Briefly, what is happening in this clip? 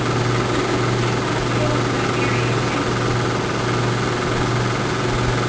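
Steady low hum with an even hiss, unchanging.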